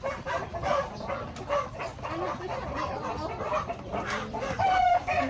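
Gamefowl roosters clucking and calling over one another, with one loud, held call about five seconds in.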